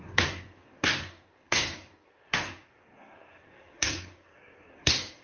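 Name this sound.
dough slap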